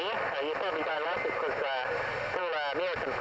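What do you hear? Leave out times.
A distant station's voice received over an HR2510 10-metre radio's speaker on 27.085 MHz (CB channel 11), talking continuously through a steady static hiss and too garbled to make out.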